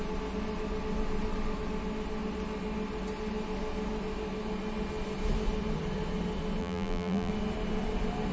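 Inside a SVARZ-MAZ-6275 trolleybus under way: a steady electric hum and whine from the drive and converter equipment over road rumble.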